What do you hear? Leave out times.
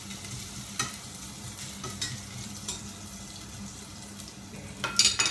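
Sliced ginger sizzling in hot oil in a pan while it is stirred, the utensil clicking and scraping against the pan again and again over the steady frying.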